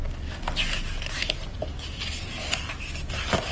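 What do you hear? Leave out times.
Pages of a large photobook being turned and handled: faint paper rustling and soft clicks.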